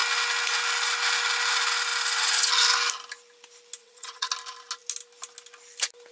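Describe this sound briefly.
Drill press motor running with a steady hum while the bit cuts into a metal pipe plug clamped in a vise, in two loud bouts. The first.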